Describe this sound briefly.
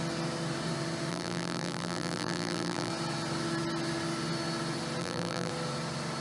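Steady drone of a workshop air compressor.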